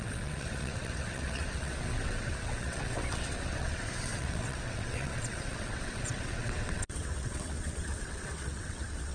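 Safari vehicle driving on a dirt track, heard from inside its open-roof cab: a steady low engine and road rumble. The sound drops out for an instant about two-thirds of the way through.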